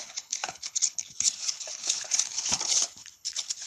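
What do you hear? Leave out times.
Cardboard smartphone box and its paper inserts being handled: irregular rustling, scraping and light knocks as the inner tray and a leaflet are lifted and moved, with a few short pauses.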